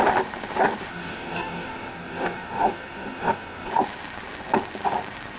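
Worn rear tub bearing of a Maytag Neptune front-load washer being turned by a finger, giving a scatter of irregular sharp clicks and ticks over a steady hiss; the bearing has failed and is being replaced.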